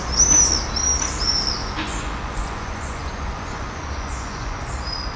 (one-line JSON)
{"title": "all the mornings of the ... - may 14 2013 tue", "date": "2013-05-14 06:52:00", "latitude": "46.56", "longitude": "15.65", "altitude": "285", "timezone": "Europe/Ljubljana"}